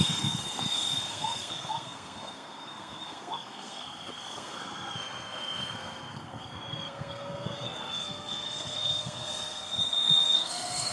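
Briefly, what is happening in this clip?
Electric ducted-fan motor of a radio-controlled Mirage 2000 model jet, a steady high whine that fades as the model climbs away.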